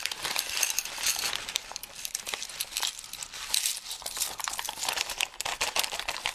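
Clear plastic bag crinkling as it is squeezed and shaken, with many quick clicks of cooked snail shells tumbling out onto a plate.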